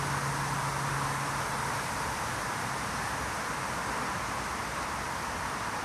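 Steady outdoor background noise, like distant traffic, with a low hum that fades out about one and a half seconds in.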